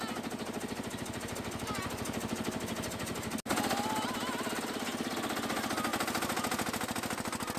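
Tractor engine running while driving, with a rapid, steady chugging beat of about ten pulses a second. The sound drops out for an instant a little over three and a half seconds in.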